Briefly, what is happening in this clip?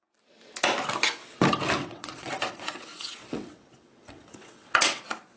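Rigid clear plastic clamshell packaging being pried open and handled: crackling, rustling plastic and sharp clicks and snaps.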